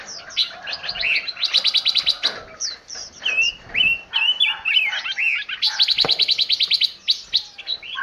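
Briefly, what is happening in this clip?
Several caged songbirds singing together.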